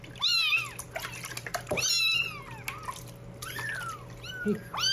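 Young kittens mewing during their first bath: about five short, high-pitched cries, each rising then falling.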